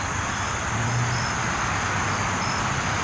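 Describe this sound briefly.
Outdoor ambience of insects chirping in a quick, even, high-pitched repeating pattern over a low rumble.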